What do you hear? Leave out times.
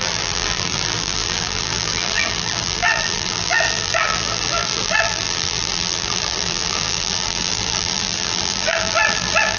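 A dog barking on and off in quick runs of several barks.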